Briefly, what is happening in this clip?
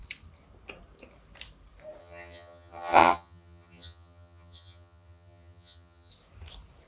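A person chewing french fries close to the microphone: many short, crisp mouth clicks and smacks.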